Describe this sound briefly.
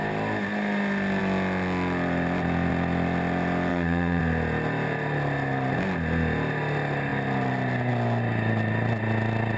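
Motorcycle engine heard from a camera mounted on the bike while riding. The engine note rises and falls again and again as the bike slows for bends and accelerates out of them, over a steady rush of wind.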